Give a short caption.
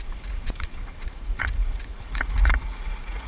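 Cyclocross bike riding fast over a rough dirt-and-gravel trail: the tyres running over loose stones, with the bike rattling and knocking over bumps and a steady low rumble of wind on the microphone.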